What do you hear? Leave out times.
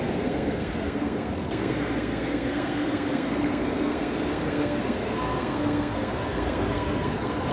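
Boston Green Line light-rail trolleys moving through an underground station: a steady rumble of wheels on rail under a constant electric-drive hum.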